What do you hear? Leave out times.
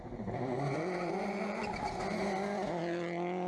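Rally cars driven flat out on a tarmac stage: engines revving hard and climbing in stepped pitch through gear changes.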